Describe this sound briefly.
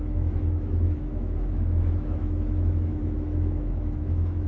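Tour boat's motor running steadily on the river: a constant low drone with a steady hum above it.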